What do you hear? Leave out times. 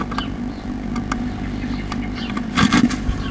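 A blue tit in a nest box.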